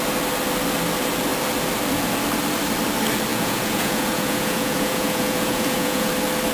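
Steady fan-like hiss and hum with one faint, constant tone, with no rhythm or change throughout.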